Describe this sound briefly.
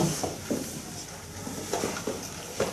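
Scattered soft taps and rustles of hands and nylon track-jacket sleeves moving during sign language, over a room hiss.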